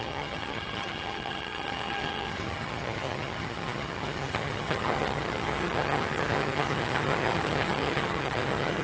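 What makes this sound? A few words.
train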